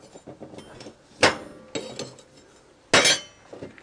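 Steel pieces clanking against a steel welding table: two loud metallic clanks with a ringing tail, about one and a half seconds in and again near three seconds, between lighter clinks.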